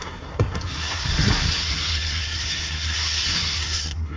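Spinning reel cranked quickly to retrieve a lure, its gears and spinning rotor giving a steady whir that starts about a second in and cuts off sharply near the end. A couple of low thumps come early, over a low steady hum.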